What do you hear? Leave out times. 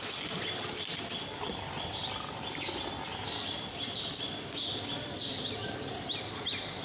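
Dry bamboo leaves and twigs crackling and rustling in short, scattered bursts as a baby macaque moves and forages through the leaf litter, with a few sharper snaps, over a steady high-pitched hum.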